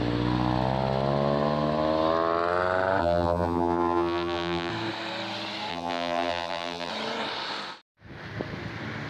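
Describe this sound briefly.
Performance car engines accelerating hard past, one car after another in short cuts.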